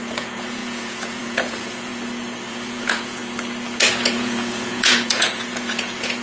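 SERA Feed A Plus automatic fish feeder working: a scattered run of sharp mechanical clicks and ticks over a steady low hum, the loudest clicks about three and a half and four and a half seconds in.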